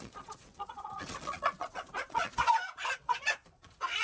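Chickens clucking in a rapid string of short, loud calls, starting about a second in, while a hen is grabbed and lifted by hand to have her wings clipped.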